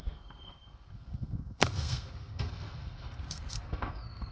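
Aerial fireworks display: a rapid run of low launch and burst thumps, with one sharp loud bang about two seconds in and a few crackling pops. Near the end, a whistle falling in pitch begins.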